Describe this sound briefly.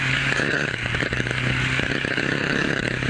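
Superkart's two-stroke engine heard onboard at speed, its pitch rising again and again under acceleration and dropping when the throttle is lifted for corners. The engine is being run in.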